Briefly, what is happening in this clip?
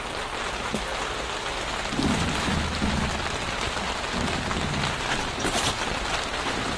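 Steady rain pattering on tent fabric, with occasional sharp clicks and knocks as the metal legs of a folding camp cot are fitted into place.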